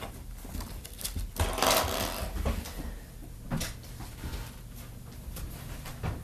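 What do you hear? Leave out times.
Scattered light knocks and clicks.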